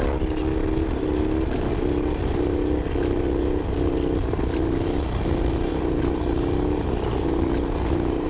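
Harley-Davidson Sportster 1200 Roadster's air-cooled V-twin held on the throttle through a wheelie, with wind rushing past. Its pitch falls in the first half-second, then holds steady with small regular rises and dips.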